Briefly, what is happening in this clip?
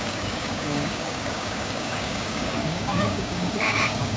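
Flamingos honking a handful of short calls over the steady splash of a waterfall into their pond. Afterwards comes a steady outdoor hiss.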